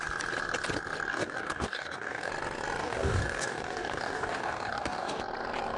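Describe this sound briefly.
Portable tyre air compressor running steadily, pumping air through a hose into a car tyre whose leak has been sealed with silicone.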